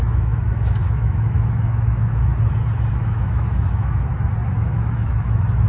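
Steady low outdoor rumble, with a few faint ticks.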